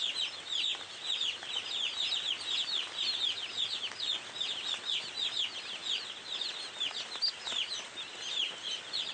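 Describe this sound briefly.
A large crowd of newly hatched chicks peeping nonstop: a dense chorus of many overlapping short, high, falling cheeps.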